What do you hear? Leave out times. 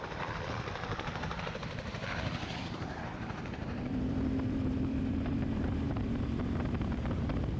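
Helicopter flying low overhead, its rotor and engine running steadily.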